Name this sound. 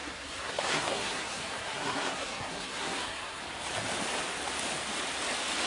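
sea waves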